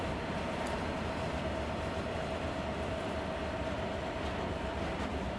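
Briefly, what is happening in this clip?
Freight train of loaded steel coil wagons behind a DB Cargo Class 66 diesel rolling past, a steady rumble of wheels on rail.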